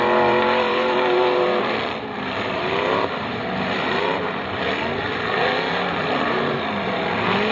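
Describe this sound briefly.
Demolition derby cars' engines revving hard over a dense, steady engine din, their pitch sweeping up and falling back again and again as the cars push and ram.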